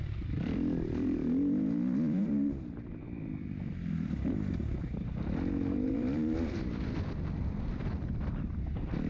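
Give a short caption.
Motocross bike engine under riding load, revving up and falling back over and over as the throttle is worked through corners and over rises.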